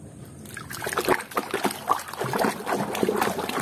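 Water splashing and sloshing in a plastic basin as a hand swishes and scrubs a muddy toy lobster under the surface, starting about a second in and going on irregularly.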